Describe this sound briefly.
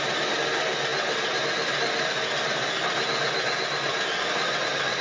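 Hand-held electric drill running steadily under load, boring a large wood bit down through a wooden beam. The motor whines at a steady pitch over the rough sound of the cutter chipping out wood.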